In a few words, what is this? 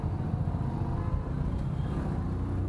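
motorcycle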